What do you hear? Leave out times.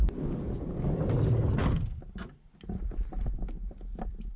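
Volkswagen T4 van driving: engine and road noise, first in short cuts as it goes by.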